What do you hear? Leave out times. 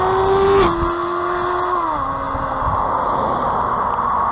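A 2019 Honda CB650R's inline-four engine pulling hard through its stock exhaust.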